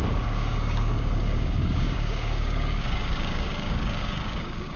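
Fishing boat's motor running steadily at trolling speed, a low hum with the wash of water around the hull.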